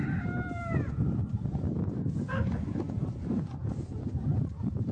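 A rooster crowing once at the start, a call of about a second and a half that falls in pitch at its end, with a short second call about two seconds in, over continuous loud low-pitched background noise.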